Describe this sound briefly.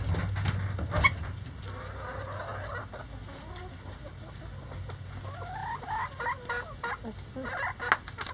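A flock of backyard chickens, hens and roosters together, clucking and calling on and off as they peck at hanging cabbage.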